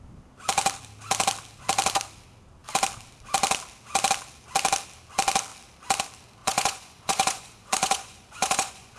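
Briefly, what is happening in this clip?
Battery-powered Classic Army MP5A2 airsoft electric gun firing at a cell phone.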